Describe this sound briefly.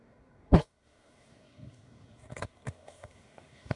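About ten sharp clicks and knocks, scattered unevenly over a faint hiss.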